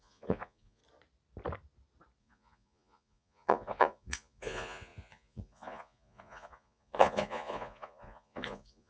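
Close-miked gulps of a soju shot, then a glass shot glass clicking down on the table about three and a half seconds in, followed by scraping and knocking of a plastic takeout soup container being handled and picked up.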